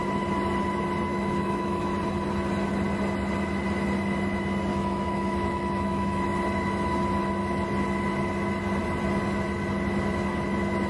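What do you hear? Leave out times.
Steady on-board noise of the aircraft making the overflight: an even roar with several constant whining tones that do not change in pitch.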